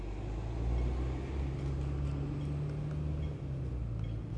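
Low, steady drone of a motor vehicle's engine close by on the road, growing louder about a second in and falling away near the end as it passes.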